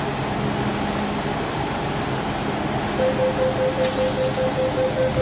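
Door-closing warning on an MTR M-Train: rapid steady beeping starts a little past halfway, over the hum of the train standing at the platform, and a hiss comes in about a second later.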